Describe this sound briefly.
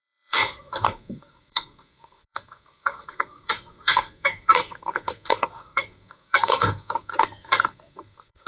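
Scattered light clicks and taps of a screwdriver and a plastic air filter housing against a small engine's carburetor and block, as the housing and its fiber intake adapter are worked into place.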